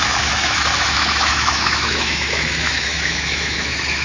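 Steady splashing and trickling of water circulating through a concrete fish pond's recirculating filter system, water pouring from the return pipe into the pond, under a low steady hum.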